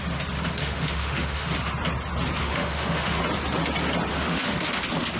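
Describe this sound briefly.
Tractor engine running steadily while pulling a small square baler through straw, with the baler's clatter and a few sharp knocks.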